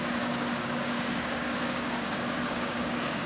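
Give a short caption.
New Holland TM140 tractor's six-cylinder diesel engine running steadily.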